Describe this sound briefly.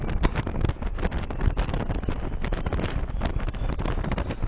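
Wind rushing and buffeting on the microphone over the steady rumble of a car driving at speed, with irregular gusty thumps throughout.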